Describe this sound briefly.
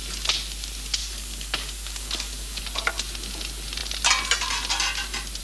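Silver plates clinking and knocking as they are taken from a wooden cupboard: scattered small knocks.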